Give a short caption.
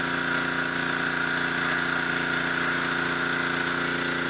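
Hot-water high-pressure washer running steadily: an even machine drone with several steady tones under the hiss of the water jet spraying against the stone.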